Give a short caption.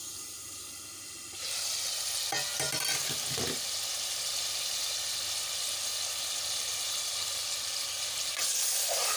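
Chopped onions, tomatoes and green chillies sizzling in hot oil in a steel pot.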